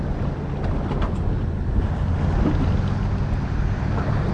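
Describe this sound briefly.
A boat's engine running at a steady low hum, with wind buffeting the microphone and the wash of water around the boat.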